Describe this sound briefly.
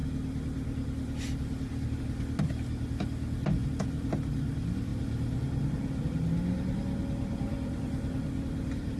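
Off-road SUV engine running at low revs, heard from inside the cabin.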